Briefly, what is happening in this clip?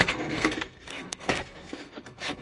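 Car trunk trim and battery box parts being handled and fitted by hand.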